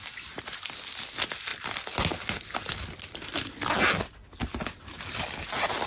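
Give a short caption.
Plastic shrink-wrap on a Blu-ray box being slit with scissors, a few scattered snips and scrapes.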